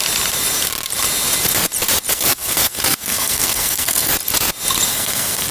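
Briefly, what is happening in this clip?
Hammer knocking on wooden framing studs in quick, irregular blows as a stud is driven into place.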